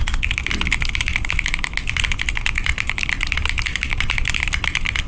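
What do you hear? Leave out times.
Fast, continuous typing on a Simpler60 mechanical keyboard with ThicThock Konpeitous linear switches in a PC plate, with plate and case foam: a pretty muted, even patter of keystrokes.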